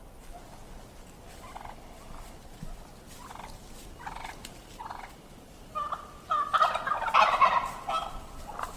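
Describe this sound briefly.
Wild turkeys calling: scattered short calls.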